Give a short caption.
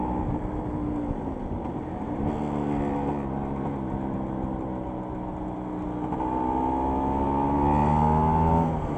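Small scooter engine heard from the rider's seat while under way.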